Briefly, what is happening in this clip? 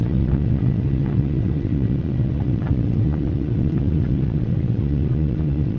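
Airliner cabin noise: the steady roar of the jet engines and airflow heard from inside the passenger cabin, with a faint steady hum and a few faint clicks.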